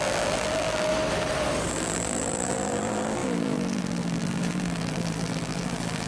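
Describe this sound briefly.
Heavy diesel trucks driving past one after another, their engines' pitch rising and falling as each one goes by.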